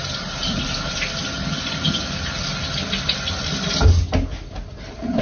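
Kitchen tap running while hands are washed under it. The water stops about three and a half seconds in with a single thump, followed by a couple of lighter knocks.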